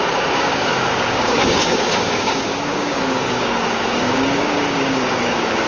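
Mining haul truck's diesel engine running, its pitch rising and falling slightly. About one and a half seconds in there is a heavy thud with a few knocks as the tipped truck drops back onto its wheels.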